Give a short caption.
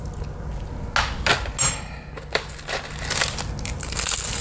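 A metal spoon clinking against a ceramic bowl several times, some strikes ringing briefly.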